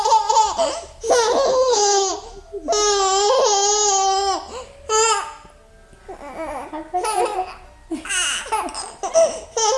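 A five-month-old baby laughing in a series of long, high-pitched, rippling bursts with short breaks between them, a quieter stretch about halfway through.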